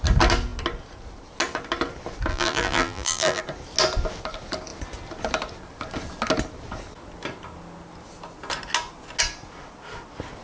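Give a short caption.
Metal parts of a stepper-motor carriage clinking and knocking against an aluminium V-slot extrusion frame as the assembly is fitted and screwed on with a screwdriver. The clicks and taps are irregular, with two heavier knocks.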